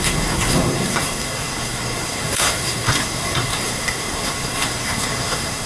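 Small clicks of a RAM module being handled and pressed into its memory slot, with one sharp, much louder click a little under two and a half seconds in as the slot's retaining clips snap into place, then a few lighter ticks.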